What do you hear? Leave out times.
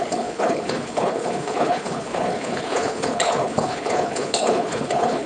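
Homemade two-cylinder, slow-running Stirling engine running steadily, its crank and wire linkages giving a fast, even, rhythmic clicking.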